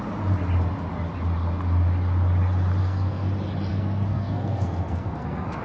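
Motor vehicle engine running with a steady low hum as it passes, dying away about five seconds in.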